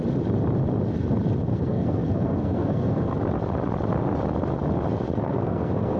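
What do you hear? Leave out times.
Wind buffeting the microphone of a moving road vehicle: a loud, steady rumbling rush of air and road noise with no clear engine note.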